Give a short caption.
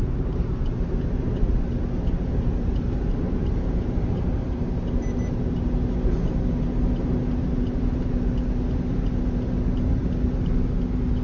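Car cabin noise at steady highway speed: a steady engine drone over low road rumble, with a light, evenly spaced ticking.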